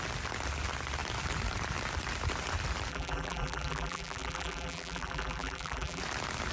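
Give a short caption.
Steady rain falling on a wet street: a dense hiss with many close drop ticks.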